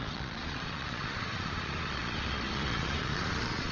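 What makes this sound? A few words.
jet airliner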